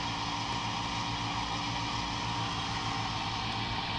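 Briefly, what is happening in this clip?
A tractor engine runs at a steady, constant speed, driving a stationary wheat thresher as the stalks are fed in for threshing. The hum holds even throughout, with a fast regular pulsing.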